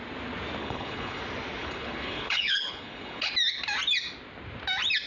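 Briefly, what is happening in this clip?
Indian ringneck parakeet giving short, shrill, sliding calls.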